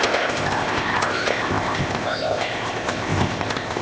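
Crowd voices chattering, with a few sharp clicks and clatters of plastic sport-stacking cups being stacked and set down on the mat.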